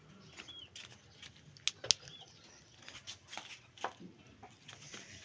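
Chickens clucking and chirping faintly, with scattered light knocks and two sharp clicks about two seconds in, as water pots are handled and set into the coops.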